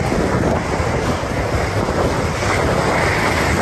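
A sled sliding down a packed-snow hill, a steady rushing scrape over the snow, with wind buffeting the microphone; it grows louder near the end as the sled picks up speed.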